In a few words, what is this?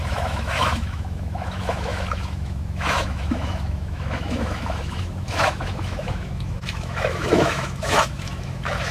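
water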